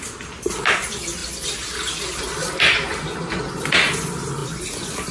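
Kitchen knife cutting vegetables on a plastic cutting board: three sharp knocks of the blade against the board, spaced unevenly a second or two apart.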